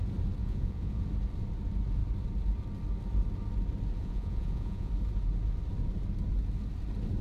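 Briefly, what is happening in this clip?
Steady cabin noise of a car driving on a wet highway in heavy rain: low road and tyre rumble, with rain hiss on the car body and windscreen.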